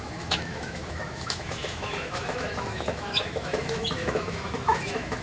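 Young chickens giving short, scattered peeps and soft clucks, with a few sharp taps, the loudest near the start and about four and a half seconds in.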